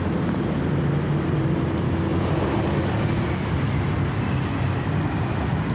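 Steady road-traffic rumble: motor engines and tyre noise running continuously with a low hum.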